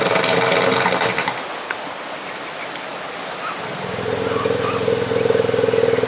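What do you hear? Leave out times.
Asian elephant rumbling.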